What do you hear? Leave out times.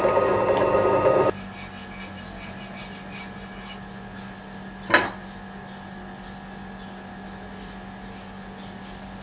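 Wood rubbed on sandpaper in short strokes.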